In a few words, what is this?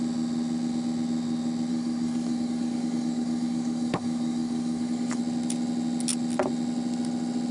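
hum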